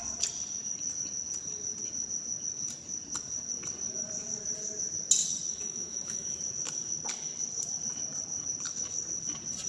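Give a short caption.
Crickets trilling in one steady, unbroken high-pitched note.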